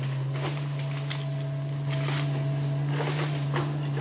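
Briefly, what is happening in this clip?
Hitachi Zaxis hydraulic excavator's diesel engine running steadily under working load.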